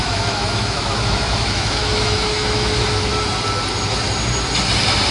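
Steady low rumble of a heavy vehicle's engine, with a constant hiss over it.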